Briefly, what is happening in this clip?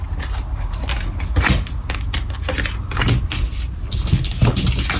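Tarot cards being shuffled and handled: a faint, irregular run of crisp flicks and taps.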